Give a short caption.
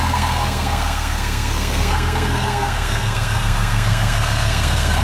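Freshly built 2.4-litre Audi inline five-cylinder engine with 13:1 BMW pistons, just started.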